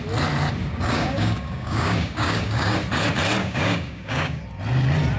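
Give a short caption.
Monster truck engine revving in short, repeated bursts of throttle.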